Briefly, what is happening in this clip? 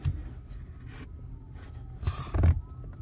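Hands working at a car's brake pedal and brake light switch under the dashboard: a few soft knocks and rustles of handling.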